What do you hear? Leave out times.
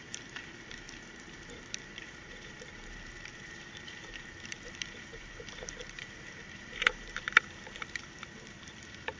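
Sound picked up inside a GoPro's waterproof housing on a fishing rig deep underwater.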